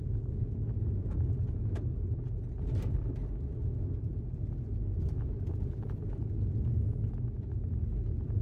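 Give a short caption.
Inside a car driving on a wet dirt road: a steady low rumble of tyres and road noise, made rough by the car's stiff sports suspension.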